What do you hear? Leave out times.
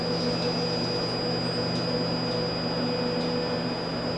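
Steady electrical hum with a thin high whine from the powered PUMA 560 robot arms and their servo drives as one arm moves slowly.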